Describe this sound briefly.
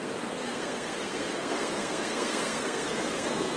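Sea surf breaking and washing over shoreline rocks.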